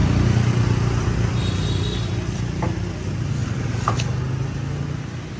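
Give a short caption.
Roadside traffic: vehicle engines running close by, swelling and fading as they pass, with people talking in the background.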